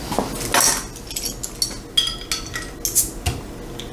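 A scattering of light knocks and a few short, ringing glassy clinks, with a sharper knock about a second in: glass beer bottles and a pint glass being handled on a wooden countertop.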